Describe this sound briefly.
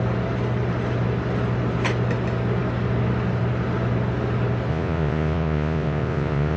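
Steady hum of the rolled-ice-cream machine's refrigerated cold plate running.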